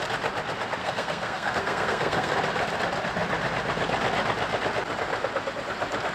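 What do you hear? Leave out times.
Jenz HEM 593 Cobra truck-mounted drum chipper working under load, chipping conifer branches and tree tops fed in by its crane. A steady, dense, rapid rattle and crackle of wood being cut runs over the heavy engine.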